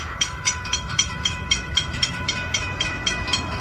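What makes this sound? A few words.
crossing bell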